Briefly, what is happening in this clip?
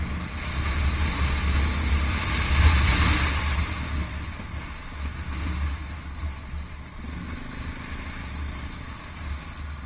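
KTM 400 EXC four-stroke single-cylinder dirt bike engine running on the move, with wind rumble on the microphone.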